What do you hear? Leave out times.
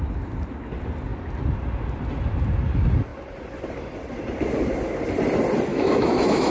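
Moscow Metro train passing on an open-air surface track, its wheels running on the rails.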